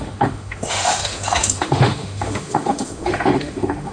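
Crushed walnut pieces scattered by hand onto a sheet of yufka pastry: a run of small irregular ticks with a brief rustle about a second in.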